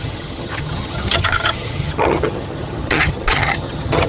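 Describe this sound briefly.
Close handling of a plastic ice cup and a bottle on a table: plastic crinkling and crackling, with sharp clicks and taps as the cup's plastic lid is worked and the bottle and cup are set down.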